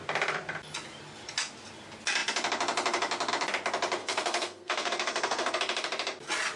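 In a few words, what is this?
mallet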